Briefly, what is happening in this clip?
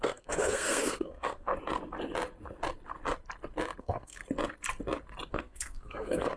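Close-miked eating sounds of noodles and dumplings.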